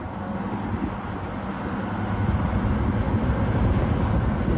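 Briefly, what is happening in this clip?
Diesel engines of crawler bulldozers, an old Komatsu among them, running steadily as they push dirt.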